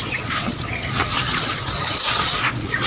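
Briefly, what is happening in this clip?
Insects chirring in a steady, high, even buzz, with scattered faint clicks and rustles.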